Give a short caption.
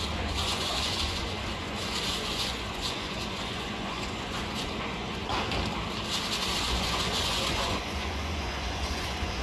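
Handling sounds of shaved ice being packed into a plastic takeaway bag: the bag rustles and the plastic cup knocks.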